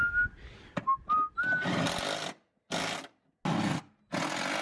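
Cordless DeWalt impact driver hammering in four bursts, the last one the longest, running bolts tight on the radiator mounting. Before them, in the first two seconds, come two short rising whistles.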